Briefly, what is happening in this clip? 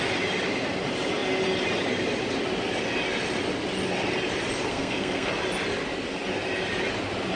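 CSX double-stack intermodal freight train passing close by: a steady rumble and clatter of steel wheels on the rails, with a thin steady wheel squeal over it.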